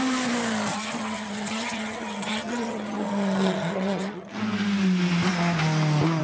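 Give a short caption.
Rally car engines driven hard on a hillclimb, the engine note rising and falling sharply with gear changes and throttle lifts into corners, with some tyre squeal.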